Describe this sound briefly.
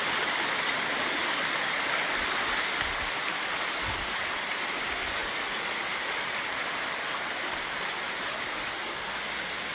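Steady rushing noise, like running water, slowly growing a little quieter, with a few faint low thumps.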